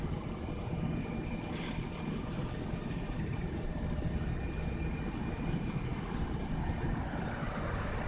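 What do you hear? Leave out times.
Volvo asphalt paver and a tipping dump truck running together while the truck feeds the paver's hopper: a steady heavy diesel engine noise.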